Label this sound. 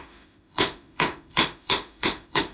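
hammer on anvil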